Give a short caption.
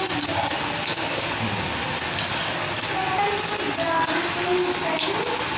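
Besan-battered batata vada deep-frying in hot oil in a small kadhai: a steady sizzle and bubbling, with a few sharp clicks.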